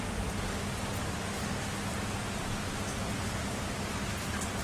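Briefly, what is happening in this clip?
Heavy rain falling steadily, with a few sharp taps of drops striking a nearby surface scattered through it. A faint steady low hum sits underneath.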